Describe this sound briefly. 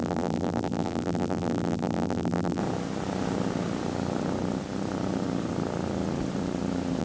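Kittens purring steadily.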